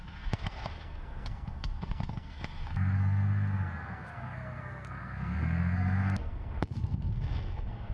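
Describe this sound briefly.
Bursts of automatic gunfire and single shots cracking out one after another over the low running of armoured vehicle engines.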